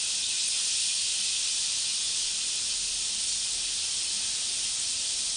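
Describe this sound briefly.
Masala-coated seer fish (vanjaram) pieces sizzling in shallow hot oil in a nonstick pan on a low flame, a steady hiss as more pieces are laid in one by one.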